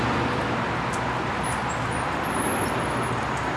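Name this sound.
ambient noise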